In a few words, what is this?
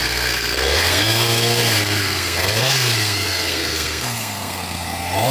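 chainsaw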